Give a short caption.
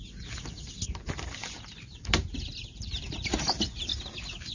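A brood of young chicks peeping.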